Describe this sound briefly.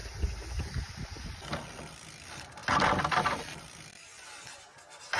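Mountain bike riding over a gravel and leaf-litter dirt trail: a low rumble of tyres on the ground.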